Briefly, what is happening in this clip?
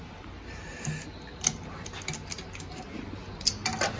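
Scattered small metallic clicks and taps from handling the bobbin case and bobbins in the hook area of a Consew 369RB-2 double-needle sewing machine.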